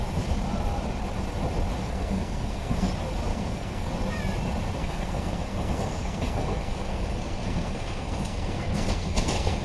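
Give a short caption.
Deccan Express passenger train running at speed, heard from an open coach door.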